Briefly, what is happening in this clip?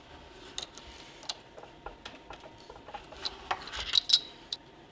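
Scattered light metallic clicks and clinks as small double cap rivets are handled and set with a hand-lever arbor press.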